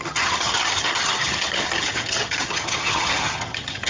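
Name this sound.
wax paper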